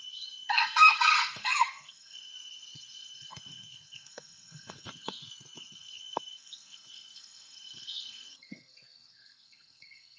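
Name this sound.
junglefowl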